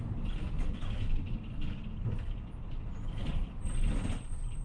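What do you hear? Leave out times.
City bus on the move: steady engine drone and road noise.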